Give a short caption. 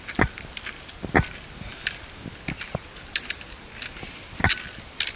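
Trekking poles and boots on stony ground.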